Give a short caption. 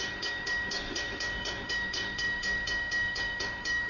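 Steam locomotive #97, a 1923 ALCO Cooke engine, and its train running.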